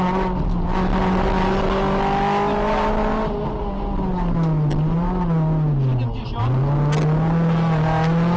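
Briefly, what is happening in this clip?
Honda Civic rally car's four-cylinder engine, heard from inside the cabin, driven hard through the gears: the pitch climbs in long sweeps and falls back sharply at each shift or lift-off.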